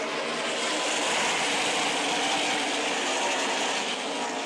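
Engines of NASCAR Camping World Truck Series race trucks (V8s) running on the speedway: a loud, steady drone of several engines at once.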